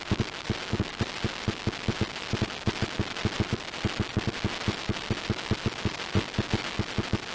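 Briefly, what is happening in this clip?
Fireworks going off in a rapid barrage.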